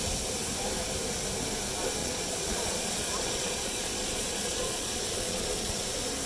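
Coal-fired steam locomotive standing still, giving off a steady hiss of steam.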